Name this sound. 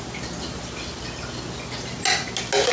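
spoon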